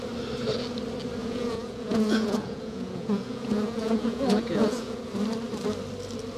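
Honeybees buzzing in numbers around an open Langstroth hive, a steady hum with single bees zipping close past the microphone, their pitch rising and falling. They are stirred up by the hive being opened without smoke. A few light knocks come as the wooden lid is set back in place.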